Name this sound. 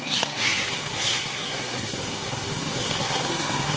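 engine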